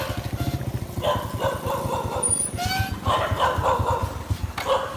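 A motorbike engine idling with a fast, even beat, cutting off just before the end. A dog barks in short bursts over it.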